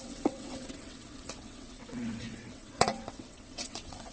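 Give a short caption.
Metal spoon stirring in a cooking pot.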